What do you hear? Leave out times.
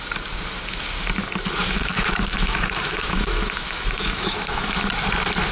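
Snow hissing and scraping under the camera rider's edges sliding downhill over fresh snow, with many small crackles and irregular louder scrapes.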